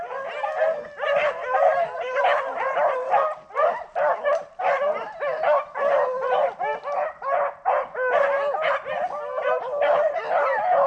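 A pack of rabbit-hunting dogs in full cry on a rabbit's track, many overlapping barks and bawls crowding one another without a break.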